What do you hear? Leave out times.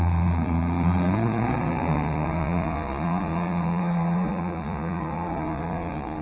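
Pulling tractor's engine revving up hard under load as it drags the weight-transfer sled.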